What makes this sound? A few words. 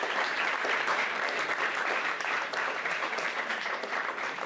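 applause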